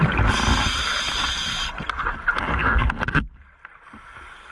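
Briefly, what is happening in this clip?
Scuba diver breathing on a regulator underwater, several breaths in a row: a hiss through the regulator on each inhale.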